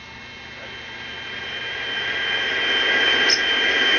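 AH-64 Apache cockpit noise: a steady high-pitched whine of the helicopter's turbines and drivetrain over a hiss, growing steadily louder.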